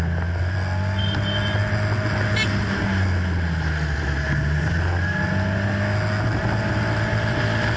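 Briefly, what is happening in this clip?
Engine of the vehicle carrying the camera running as it drives along, its pitch rising and falling again and again as speed changes.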